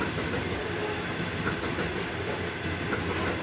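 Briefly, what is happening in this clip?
Coal hopper wagons of a long freight train rolling past close by: a steady rumble of steel wheels on the rails, with occasional clicks.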